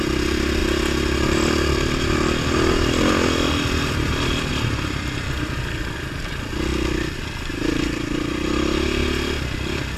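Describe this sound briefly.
Beta 450 RR single-cylinder four-stroke dirt bike engine running under the rider, revs rising and falling repeatedly with the throttle, with scattered clatter and knocks from the bike on the rough trail.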